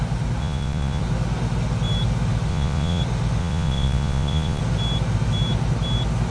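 CASE CX490C excavator's diesel engine idling steadily, heard from inside the cab. From about two seconds in, a run of about ten short high beeps comes from the cab monitor's keypad as its arrow keys are pressed.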